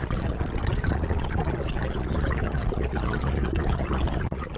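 Running water trickling, a dense, irregular patter of small splashes and gurgles.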